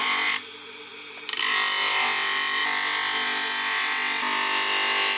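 Wood being ground on a coarse 24-grit sanding disc driven by a bench electric motor, a loud steady rasping hiss over the motor's hum. About half a second in, the wood comes off the disc and only the motor's hum is left; the grinding starts again about one and a half seconds in.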